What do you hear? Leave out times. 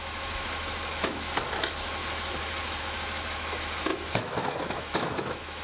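Garbage truck engine running steadily, with clanks and knocks as a trash cart is tipped into a rear loader's hopper.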